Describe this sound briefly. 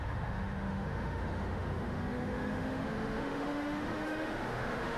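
Onboard sound of a racing saloon car's engine under load, its pitch climbing slowly and steadily through one gear, over wind and road noise.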